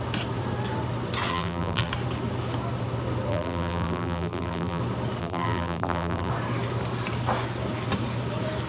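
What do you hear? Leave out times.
Pasta in a cream sauce cooking in a stainless steel skillet, sizzling and bubbling while a slotted spoon stirs it, with scattered clicks and scrapes of the spoon against the pan. A steady low hum runs underneath.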